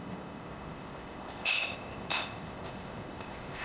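Two sharp metallic clinks about half a second apart, each with a brief ring, as metal scooter wheel parts knock together during reassembly; a soft rustle follows near the end.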